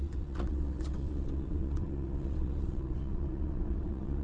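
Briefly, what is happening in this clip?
Car cabin road noise: a steady low rumble of engine and tyres as the car pulls away from a traffic light and drives on.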